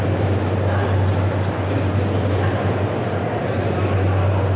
Soundscapes > Indoors
a recording from the top of a large shopping center. with lots of people moving around in the distance and foreground
people, general-noise